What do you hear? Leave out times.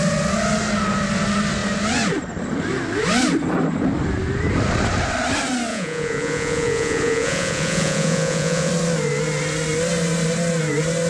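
Motors and propellers of an iFlight Nazgul Evoque F5 five-inch FPV quadcopter whining.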